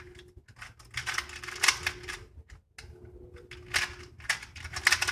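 A 2x2 speed cube being turned by hand, its plastic layers clicking and clacking in two quick runs of turns, about a second in and again from near four seconds on.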